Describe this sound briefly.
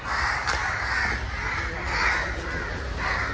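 A flock of crows cawing without a break, many calls overlapping.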